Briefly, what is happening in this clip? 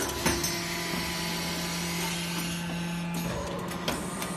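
Automatic cap-removing machine for copper tee fittings running.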